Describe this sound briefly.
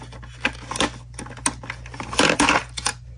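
A hand rummaging inside a large plastic toy dinosaur, making irregular rustling and a few sharp plastic clicks as it feels for something stuck inside.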